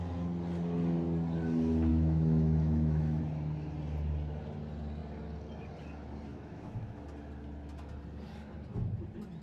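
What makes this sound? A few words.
vehicle engine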